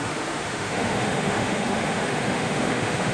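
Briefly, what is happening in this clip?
Small forest stream rushing steadily over rocks and low cascades.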